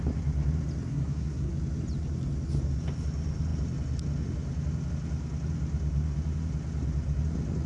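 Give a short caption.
4x4 SUV engine running at low speed on a rough dirt track, a steady low hum with a few short knocks and rattles.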